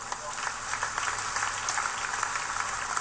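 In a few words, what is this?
applause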